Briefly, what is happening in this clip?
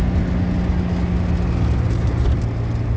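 Car engine and road noise heard from inside the cabin while driving at a steady speed, a steady low hum.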